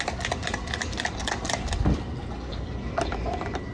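Quick, irregular plastic clicking, several a second, of a trigger-sprayer bottle's trigger being squeezed over and over. A low thump comes about two seconds in, then a few more clicks.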